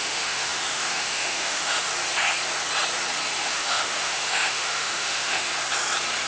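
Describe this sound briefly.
Unimanix ARH-4070GDCS hot-water pressure washer jet blasting a metal plate to strip paint and rust: a continuous loud spray hiss over a low steady hum.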